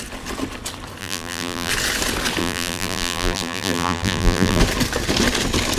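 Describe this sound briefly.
Mountain bike riding over rocky, rooty dirt singletrack: tyres crunching over the trail, with many clicks and knocks as the bike rattles over stones.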